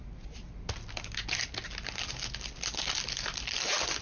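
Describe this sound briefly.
Trading cards being slid and flicked through by hand, with faint ticks.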